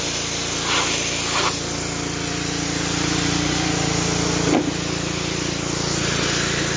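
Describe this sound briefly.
Pressure washer running steadily, its motor humming under the hiss of the water jet as it blasts a plastic truck door panel, stripping the loose, faded surface layer of plastic.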